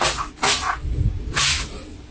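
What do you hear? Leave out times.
Fidget toys being handled.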